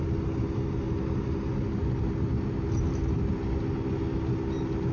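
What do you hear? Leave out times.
Scania 94 crane truck's diesel engine running steadily to power the Fassi knuckle-boom crane's hydraulics, a constant droning hum with a low rumble beneath.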